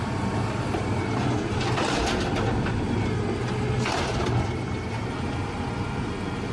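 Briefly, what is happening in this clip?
Automated side-loader garbage truck working carts at the curb: its CNG engine runs under a string of sharp clanks and knocks from the hydraulic arm and the carts.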